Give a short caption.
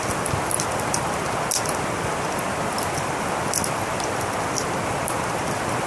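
Wood fire burning down to glowing embers: a steady soft hiss with irregular sharp crackles and pops.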